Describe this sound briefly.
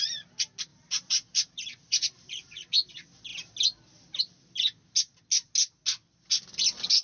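A flock of budgerigars chirping and chattering in an aviary.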